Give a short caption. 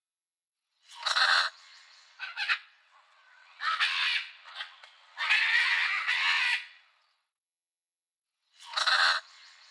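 Parrots squawking.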